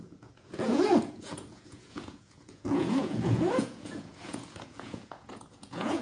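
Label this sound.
zipper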